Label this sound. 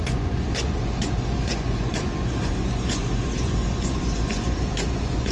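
footsteps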